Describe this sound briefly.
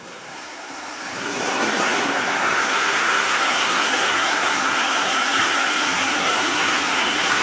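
Long container freight train behind an electric locomotive passing close by.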